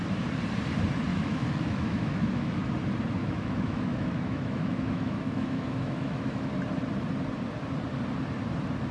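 Outboard motor of a small speedboat running under power through breaking surf: a steady low drone mixed with the rush of the waves.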